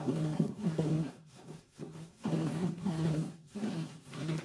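Paintbrush strokes on the top of a wooden radio cabinet, a rubbing swish about six times back and forth, each stroke under a second long.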